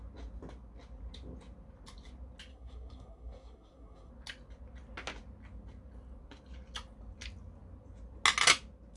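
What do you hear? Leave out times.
Metal chopsticks clicking against a porcelain bowl and against each other while picking up food, with chewing in between.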